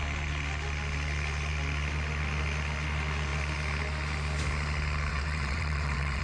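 John Deere 7810 tractor's six-cylinder diesel engine running at a steady, deep, unchanging note as the tractor drives along carrying a mounted planter.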